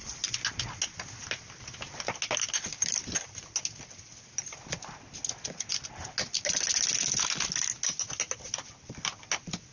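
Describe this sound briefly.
Hand tools working on the engine: scattered metallic clicks and clinks while the EGR valve's Torx screws are undone.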